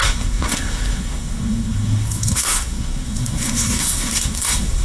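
Knife blade cutting the plastic shrink-wrap on a CD jewel case: faint scratching with a few sharp ticks of the blade against the plastic, the sharpest about two and a half seconds in, over a low steady hum.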